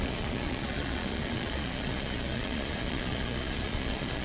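Steady rumble and hiss of a vehicle driving, with no distinct events.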